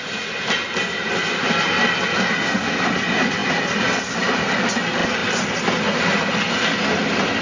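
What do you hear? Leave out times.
Electric multiple-unit train approaching and passing close, its wheels clacking over the rail joints with a thin, steady high squeal.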